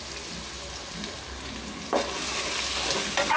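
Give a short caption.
Chopped capsicum and onion frying in oil in a pressure cooker while a spatula stirs them: a steady sizzle with scraping and stirring.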